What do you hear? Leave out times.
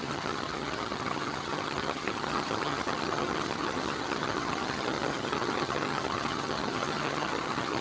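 Heavy rain falling steadily, a dense, even patter of raindrops.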